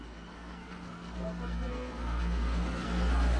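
A motor vehicle engine running close by with a low, steady hum that grows louder toward the end.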